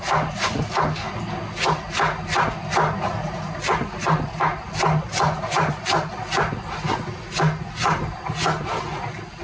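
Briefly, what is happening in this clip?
Kitchen knife cutting slices off a head of cabbage held in the hand, a short crisp crunch with each stroke.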